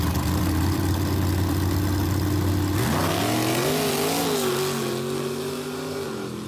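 Two pickup trucks' engines held at steady high revs on the starting line of a dirt drag strip, then launching about three seconds in. The engine pitch climbs as they pull away, holds, and falls off near the end as they lift.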